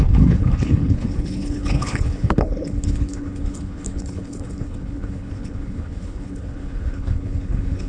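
Wind buffeting the microphone, a loud low rumble that eases after about a second, under a steady low mechanical hum. A single sharp click comes nearly two and a half seconds in.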